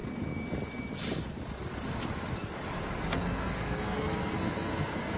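Heavy diesel earthmoving machinery running steadily. A thin high whine cuts off about a second in with a short burst of hiss.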